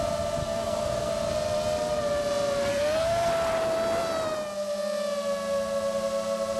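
FPV racing drone's brushless motors whining in flight, several steady tones together. About halfway through the pitch climbs with a rush of air noise as the throttle goes up, then it drops back to a lower, steadier whine.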